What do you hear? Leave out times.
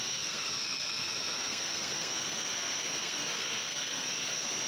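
Electric grinder mill running steadily while grinding dried moringa leaves into powder.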